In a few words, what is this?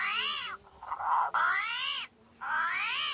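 animal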